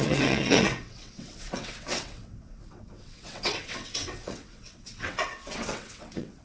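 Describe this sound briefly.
Metal clanks and knocks of adjustable steel ceiling props being handled and set in place.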